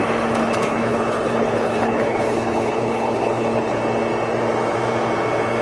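Steady machine hum with a constant fan-like hiss, from running equipment or ventilation; one small click about a third of half a second in.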